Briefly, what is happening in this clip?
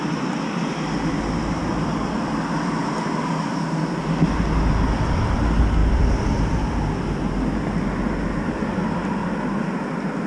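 Wind buffeting a moving action camera's microphone, rising and falling in deep rumbling gusts, with a steady hiss of travel along a paved path.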